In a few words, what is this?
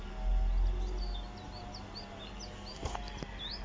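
bird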